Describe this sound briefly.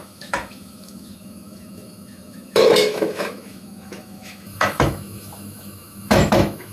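Metal kitchenware clattering: a stainless steel colander and a coated cooking pot knock and scrape together as cubed beef is tipped into the pot on a gas hob. There are several separate clanks.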